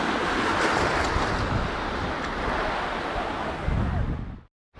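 Small waves breaking and washing in foam over shallow sand at the sea's edge, with wind rumbling on the microphone. The sound cuts out abruptly for a moment near the end.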